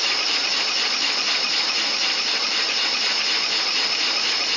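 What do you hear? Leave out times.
LEGO twin-cylinder double-acting vacuum engine running steadily at full speed, around 360 rpm.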